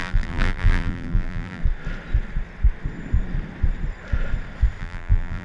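Low, soft thumps about twice a second right at a body-worn action camera: handling noise as a spinning or casting reel is cranked to retrieve a just-pitched lure.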